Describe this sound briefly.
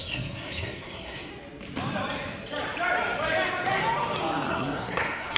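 Indoor futsal play on a hardwood gym floor: indistinct shouting and calling from players and spectators, echoing in the hall, with sharp thuds of the ball being kicked.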